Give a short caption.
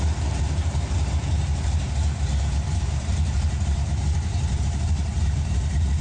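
A 1970 Ford Mustang Boss 302 tribute's 302 V8 idling steadily with a deep low rumble.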